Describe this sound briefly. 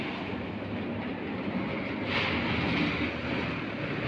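Railway track tamping machine at work: a steady heavy machine drone.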